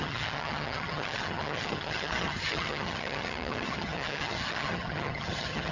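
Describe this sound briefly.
Wind buffeting the microphone over the steady rush of water along a Sunfish sailboat's hull under way in choppy waves, with irregular splashes as the bow slaps through the chop.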